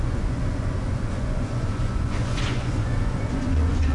Museen Dahlem, Berlin, Germany - steps hearer
walk, wooden floor and sonic scape at Museen Dahlem, "Probebühne 1", small talks